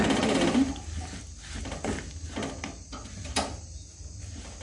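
A metal spoon scraping and stirring black sesame seeds and chopped dry fruits through melted jaggery in an iron kadai. It starts with a fast rattling scrape lasting under a second, then slower irregular scrapes, and a sharp click of the spoon on the pan about halfway through.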